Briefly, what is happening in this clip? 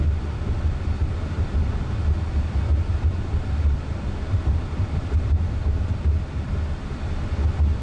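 Cabin noise inside a moving Jaguar I-Pace electric car: a steady low rumble of tyres and road.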